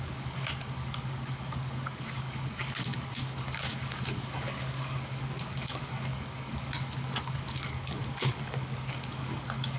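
Scattered light plastic clicks and taps as an HP TouchSmart tx2 convertible is handled and its screen is swung up from tablet back to laptop position. A cluster of clicks comes about two and a half to three and a half seconds in, and a single sharper click comes about eight seconds in.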